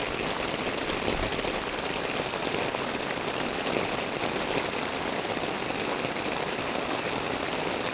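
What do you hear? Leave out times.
Steady rain falling on a concrete and tiled rooftop terrace and the surroundings, an even hiss that does not let up.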